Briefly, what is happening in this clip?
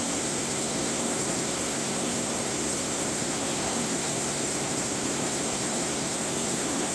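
Waterfall pouring into a plunge pool: a loud, steady rushing of falling water.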